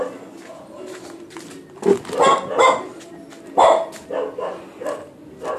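A dog barking repeatedly in short barks, loudest about one and a half to three and a half seconds in.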